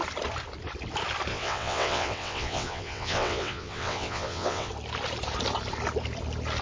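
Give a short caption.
Water splashing and sloshing irregularly in shallow muddy floodwater as hands and feet churn through it, over a steady low rumble.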